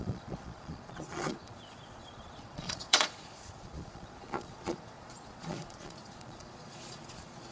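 Wooden coop panels knocking and clattering as the back panel of the nesting box is handled and fitted into place: a few separate sharp knocks, the loudest about three seconds in.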